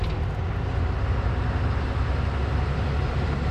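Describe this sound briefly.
Road and tyre noise from under a 2016 Ram 3500 pickup's rear axle as it drives, a steady heavy low rumble with wind on the microphone. A few short sharp knocks are scattered through it.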